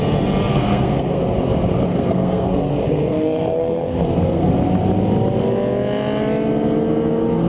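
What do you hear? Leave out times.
Onboard sound of a classic motorcycle's engine under way. Its pitch rises and falls several times as the rider opens and closes the throttle and changes gear through the bends.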